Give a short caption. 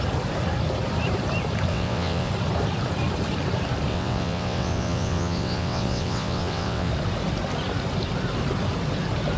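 Steady rush of moving water, with a few faint, short high chirps now and then.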